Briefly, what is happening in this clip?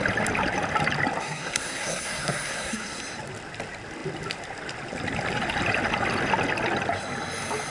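Scuba diver breathing through a regulator, heard underwater.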